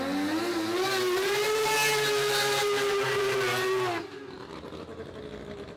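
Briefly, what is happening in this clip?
Mazda RX-7's four-rotor rotary engine revving hard under acceleration.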